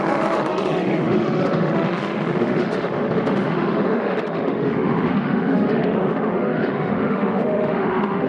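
Avro Vulcan delta-wing jet bomber flying overhead, its four Olympus jet engines making a loud, steady noise.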